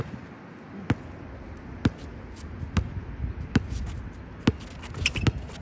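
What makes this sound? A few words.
basketball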